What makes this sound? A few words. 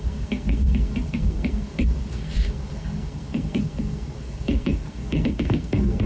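clicking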